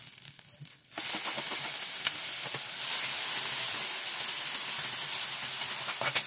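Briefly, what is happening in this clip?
Garlic, onion and tomato frying in oil in an aluminium wok, sizzling, with a metal utensil scraping and clinking on the pan as it is stirred.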